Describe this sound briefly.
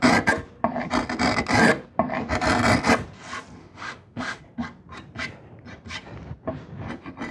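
Hand carving gouge cutting shavings from a spruce violin top.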